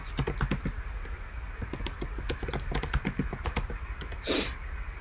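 Typing on a computer keyboard: a quick, uneven run of key clicks as a search query is typed, stopping about three and a half seconds in. A short rush of noise follows about a second later.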